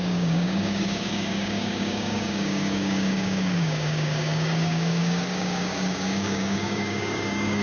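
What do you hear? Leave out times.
International 1206 pulling tractor's diesel engine running loud at full power under load.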